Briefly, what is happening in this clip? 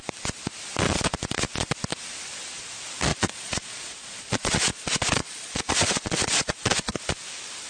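Crackling static noise full of sharp clicks.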